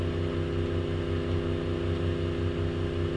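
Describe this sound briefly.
Tour boat's engine running at a steady cruise, an even, unbroken drone.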